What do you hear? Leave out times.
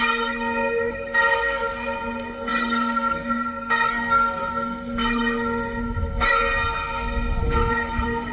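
A single B-flat church bell, cast by Achille Mazzola in 1928 and weighing 276 kg, swung in the Tyrolean style.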